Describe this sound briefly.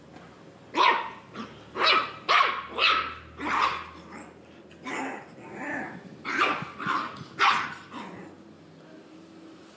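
Jagdterrier puppies barking: a run of about ten short, sharp barks, a pause.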